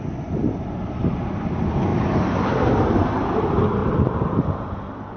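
Road traffic: a car passes, its noise swelling to a peak about two and a half seconds in and then fading, over wind rumbling on the microphone.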